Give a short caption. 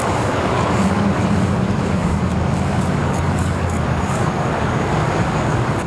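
An engine running steadily at idle: a low hum under a constant wash of noise, with no revving.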